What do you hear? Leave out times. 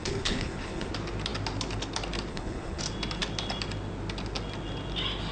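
Computer keyboard typing.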